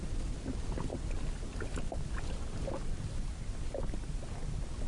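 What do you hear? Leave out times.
Small waves lapping against the side of an inflatable PVC boat, with irregular small knocks over a steady low wind rumble on the microphone.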